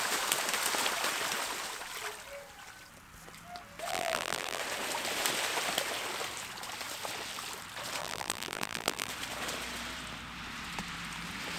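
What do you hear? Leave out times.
Ducks bathing and splashing hard in a shallow pond, diving and beating the water with their wings, a dense choppy sloshing full of sharp splashes.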